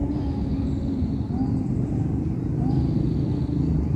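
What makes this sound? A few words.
bird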